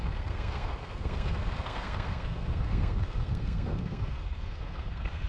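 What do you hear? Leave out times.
Wind buffeting the microphone during a downhill ski run, a steady low rush, with the hiss of skis sliding over snow.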